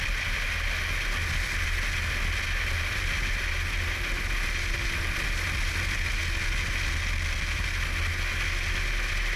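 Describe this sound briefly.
Snowmobile running steadily at trail speed, its engine and track making a loud, even drone with a heavy low rumble.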